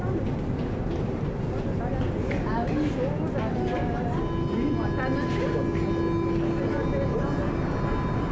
arrivée dans le métro M2 à la Sallaz, annonce, sortie de la rame, fermeture des portes
micros Schoeps
Vaud, Switzerland, 14 November 2019